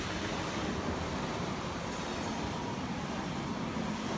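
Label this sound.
freight train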